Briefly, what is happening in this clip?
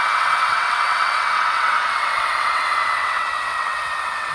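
A Märklin H0 V160 model locomotive with an ESU LokSound V4.0 sound decoder, running: a hissy diesel sound from its small speaker with a thin whine that falls slowly in pitch.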